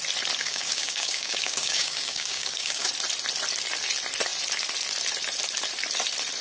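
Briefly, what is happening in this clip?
Fish steaks shallow-frying in hot oil in a pan: a steady sizzle with constant fine crackling and popping.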